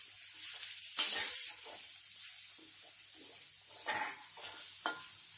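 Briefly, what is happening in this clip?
Sliced onions, green chillies and capsicum sizzling in hot oil in a metal kadhai, stirred with a slotted metal spoon that scrapes and clicks against the pan.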